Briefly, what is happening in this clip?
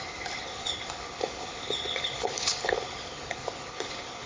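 A hand squishing and tossing spiced goat trotters with onion and tomato in a bowl: scattered wet clicks and squelches, with birds chirping faintly in the background.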